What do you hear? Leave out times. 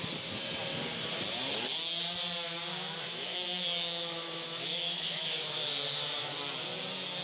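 Several two-stroke underbone race motorcycles screaming at high revs as they pass in groups, their pitch rising and falling with each gear change and pass.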